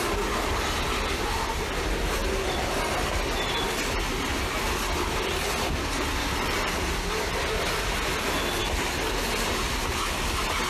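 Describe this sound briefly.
CSX freight train rolling past: steady rumble and clatter of wheels on rail, with a few brief, faint high squeals from the wheels.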